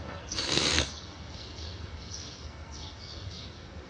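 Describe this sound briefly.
Marker drawing short, quick strokes on a whiteboard: a rapid run of light scratchy squeaks.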